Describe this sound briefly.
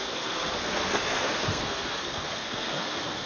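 Wind rushing on the microphone over sea and surf noise: a steady, even hiss with a thin, steady high tone above it.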